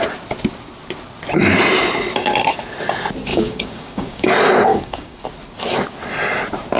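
A rubber coolant hose being pushed and twisted onto metal fittings: rubbing and scraping of rubber, with two louder scrapes of about half a second each, about one and a half and four and a half seconds in, and small clicks between.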